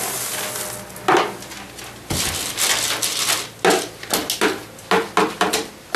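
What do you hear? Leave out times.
Plastic scoop raking through pelleted litter in a plastic high-back litter pan: a string of short clattering knocks and scrapes as the pellets rattle against the scoop and the pan.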